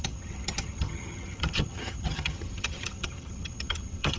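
Computer keyboard keystrokes, a sparse irregular run of single key clicks.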